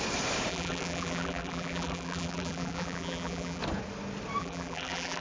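A motor vehicle's engine running steadily, a low rumble with a hum, mixed with road noise.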